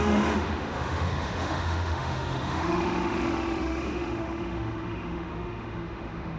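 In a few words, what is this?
truck engine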